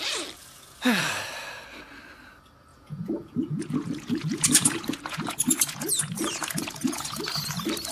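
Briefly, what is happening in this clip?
A few short gurgles that slide downward in pitch.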